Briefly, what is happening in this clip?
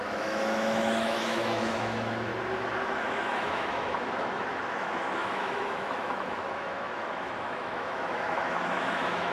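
City street traffic passing by.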